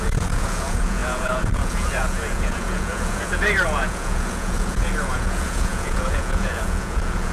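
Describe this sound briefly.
Sportfishing boat's engines running steadily under way, with wind and the wake rushing over the microphone.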